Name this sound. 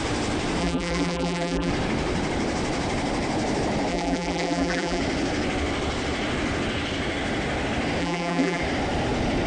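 train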